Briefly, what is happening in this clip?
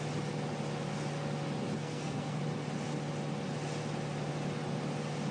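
Motorboat engine running steadily under way, a constant low drone, with rushing wind and water noise over it.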